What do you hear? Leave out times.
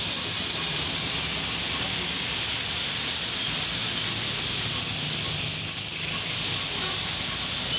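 Steady hiss of falling rain, with the engine rumble and wet-tyre swish of trucks, buses, cars and motorcycles passing on a wet road.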